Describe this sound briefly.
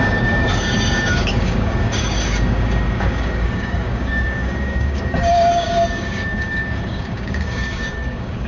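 Tram wheels squealing on curved track as a Ganz articulated tram slowly hauls a new Siemens Combino NF12B tram, over a steady rolling rumble.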